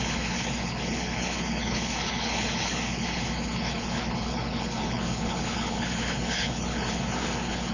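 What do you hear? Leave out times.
Airbrush spraying paint with a steady hiss over the constant hum of a spray booth's exhaust fan.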